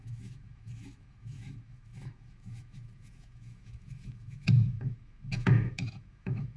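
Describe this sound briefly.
Screwdriver backing a screw out of the metal buttplate of a wooden Mauser 98k rifle stock: faint scraping and small clicks of the blade in the slot.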